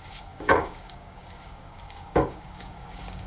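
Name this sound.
knock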